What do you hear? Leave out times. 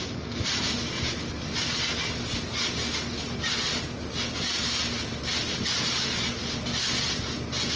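Children bouncing on a backyard trampoline.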